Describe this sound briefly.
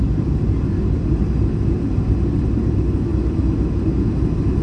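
Cabin noise of a McDonnell Douglas MD-83 airliner rolling on the ground after landing: a steady low rumble from the wheels, airframe and rear-mounted jet engines.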